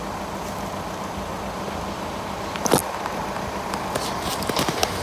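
A single sharp knock about two and a half seconds in, then a few light clicks, from the filming phone being handled and set against a wooden rail, over a steady low rumble.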